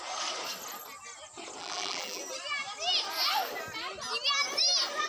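Children's voices calling and shouting over one another as they play, with busier, louder high-pitched calls in the second half.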